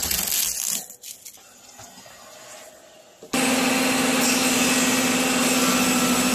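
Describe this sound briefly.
A wooden stick scraping and tapping on a table saw's metal top and throat plate.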